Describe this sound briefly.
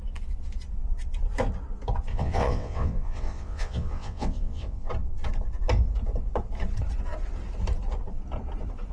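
Gloved hands working a replacement furnace fan control board and its wiring into place: scattered small clicks, taps and rubbing of plastic, wire and sheet metal, over a steady low hum.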